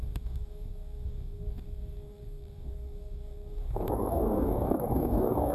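A small biplane's engine runs at low power as the plane taxis over grass: a low rumble with a steady whine. About four seconds in, a loud rushing noise comes in over it and stops abruptly.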